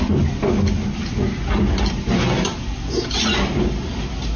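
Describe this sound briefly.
Metal spoon clinking and scraping against stainless steel bowls while eating, in scattered strokes.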